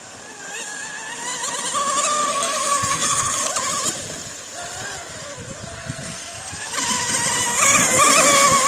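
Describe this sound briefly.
Volantex Atomic RC speedboat's brushless electric motor whining at high speed over three passes.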